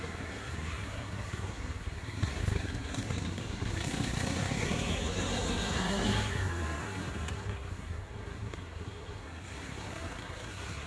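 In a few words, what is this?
vehicle engine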